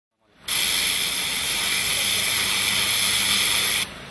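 High-pressure cleaner's water jet spraying a concrete wall: a loud, steady hiss that starts suddenly under a second in, with a faint low hum beneath, and cuts off abruptly.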